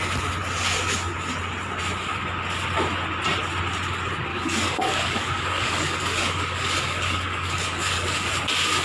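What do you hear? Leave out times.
Shop background noise with a faint steady whine, broken by a few scattered sharp clicks and clinks.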